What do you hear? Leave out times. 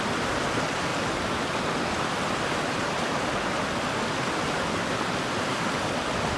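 Shallow river running fast over rocks and small rapids: a steady rushing of water.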